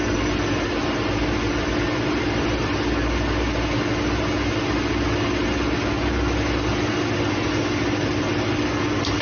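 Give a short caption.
Large manual lathe running, its spindle and gear train giving a steady hum with one held tone.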